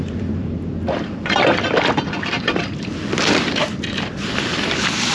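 Ice and slush crunching and crackling in an ice-fishing hole as fishing line is worked free and pulled up through it, in a few irregular bursts.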